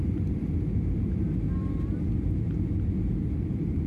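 Steady low rumble of an Airbus A320-family jet's engines and airflow, heard inside the passenger cabin during the landing approach.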